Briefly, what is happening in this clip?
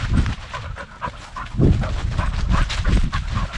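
Cocker spaniel panting right at a camera strapped to its back as it runs, its paws rustling and crunching through dry leaf litter with low bumps from the mount.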